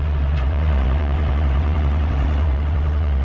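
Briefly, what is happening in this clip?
Farm tractor engine running steadily at constant speed, a deep even drone heard from the driver's seat.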